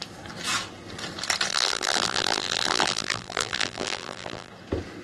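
Foil trading-card pack torn open, the wrapper crinkling for a couple of seconds before the stack of cards is taken out.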